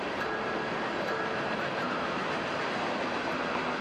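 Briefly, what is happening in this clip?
Acoustic guitar being tuned: a few single notes held and let ring now and then, under a steady rushing background noise that is the loudest thing heard.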